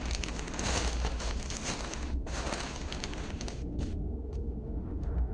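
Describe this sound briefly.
Black plastic courier mailer pouch crinkling as it is handled and lifted.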